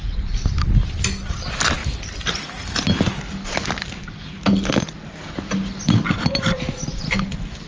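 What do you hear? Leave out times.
Worn steel excavator bucket teeth being handled on stony ground, clinking and knocking against each other and the stones.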